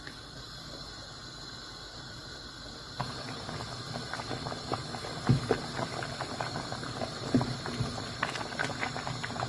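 A pot of rice boiling in water, bubbling steadily. About three seconds in the bubbling gets suddenly louder, with many small irregular pops.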